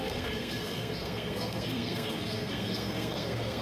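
Water spraying from a washing hose and splashing on the wet ground under a truck, over a low steady hum. High chirps, most likely a bird, repeat about twice a second.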